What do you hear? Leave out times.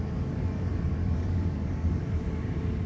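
Steady cabin noise of an airliner taxiing, heard from inside the cabin: a low rumble with a steady engine hum.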